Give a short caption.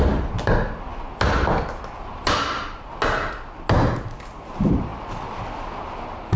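Wooden mallet knocking a froe into a green log, a run of sharp wooden strikes. Later the strikes come more irregularly, with cracking and tearing as the log splits apart.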